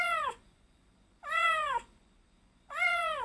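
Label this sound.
kitten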